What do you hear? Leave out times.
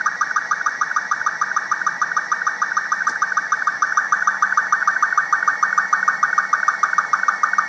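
Slow-scan television (SSTV) signal from the CO-66 SEEDS cubesat's downlink, sent in Robot 36 mode and being decoded into a picture: a steady, warbling band of tones with a quick, regular pulse at each scan line.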